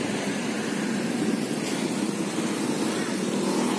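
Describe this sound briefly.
Street traffic noise: motorcycle and car engines running and passing, a steady loud rumble.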